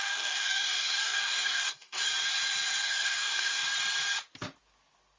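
A wire brush spun by a power tool, scrubbing the inside liner of a tyre clean around a tear before patching. It runs with a steady high whine and hiss, cuts out for a moment about one and a half seconds in, runs again and stops near the end, followed by a short knock.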